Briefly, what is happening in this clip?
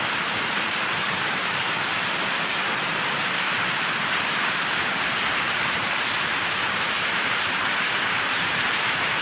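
Steady, dense clatter of many shuttle powerlooms running together in a weaving shed, merging into one even, loud din.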